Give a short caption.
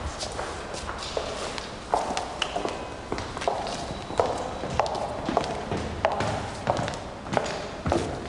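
Footsteps of several people on a hard stone floor, many irregular sharp steps echoing in a large hall, over a soft murmur of voices.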